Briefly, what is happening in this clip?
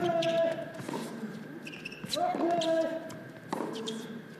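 Tennis rally.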